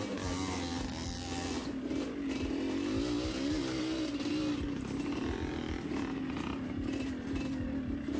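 Dirt bike engine running under throttle on a rough trail, its revs rising and falling.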